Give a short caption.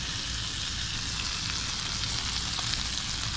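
Squirrelfish fillets frying in melted butter in a cast iron skillet, sizzling steadily.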